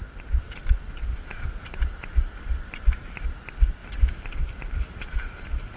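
Running on crutches: a steady rhythm of low thumps, about three a second, each with a light click, as crutches and feet strike the road.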